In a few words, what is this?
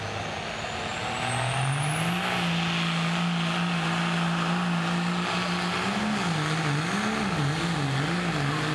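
diesel pickup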